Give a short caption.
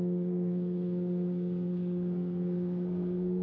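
Volkswagen Golf GTI's turbocharged four-cylinder engine accelerating hard, heard from inside the cabin.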